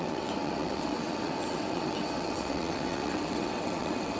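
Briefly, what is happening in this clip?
Airbus A320 cabin noise during the climb after takeoff: a steady drone of the jet engines and rushing air heard from inside the cabin, with a thin steady whine running through it.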